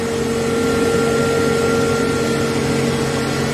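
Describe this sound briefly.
A steady mechanical hum with several held tones over an even hiss, from a motor running without change.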